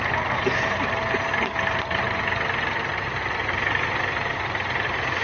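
Tractor diesel engine running steadily at an even speed.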